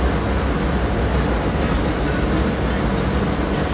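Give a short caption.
Steady, loud low rumble of background noise, with no clear rhythm or tone.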